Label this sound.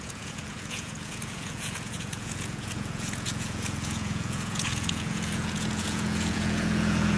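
vehicle engine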